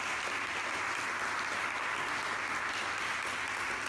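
A small audience applauding, steady clapping at the close of a scene.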